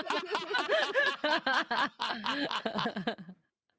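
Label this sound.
laughter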